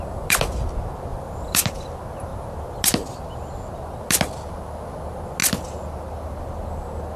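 Five suppressed 9mm pistol shots from an STI 2011 fitted with a CGS Group Kraken 9 suppressor, firing Fiocchi 158-grain subsonic ammunition. The shots are sharp and evenly paced, about one and a quarter seconds apart.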